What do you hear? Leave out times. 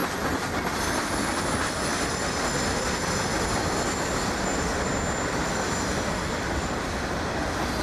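Freight cars of a Norfolk Southern manifest train rolling past close by, a steady, loud noise of steel wheels on rail.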